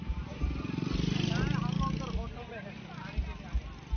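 A motorcycle passing close by, its engine swelling and fading over about two seconds, with people's voices around it.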